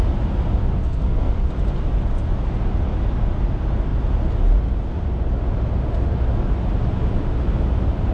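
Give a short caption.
Scania R450 articulated lorry driving at a steady pace: a steady low drone of its 13-litre straight-six diesel engine and road noise, with no marked changes.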